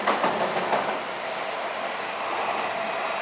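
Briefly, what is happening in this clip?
Seibu 001 Series Laview limited express crossing a steel girder bridge: a steady rumble.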